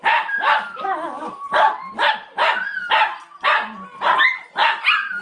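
Chihuahuas and Alaskan Klee Kai barking and howling together: about ten sharp yapping barks, with wavering, gliding howls held between them.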